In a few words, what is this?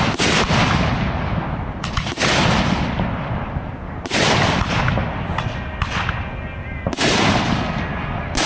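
fireworks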